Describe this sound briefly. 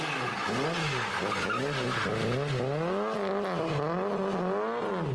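A race car engine is revving hard.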